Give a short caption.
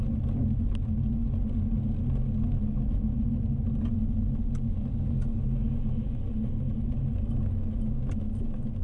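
Car driving: a steady low rumble of engine and road noise.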